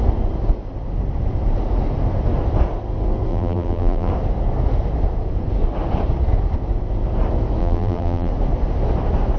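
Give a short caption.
Motor scooter riding along with steady wind and road rumble on the microphone. The engine note rises and falls a few times as the rider speeds up and slows.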